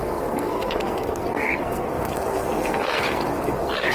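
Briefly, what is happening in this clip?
Waterfowl calling.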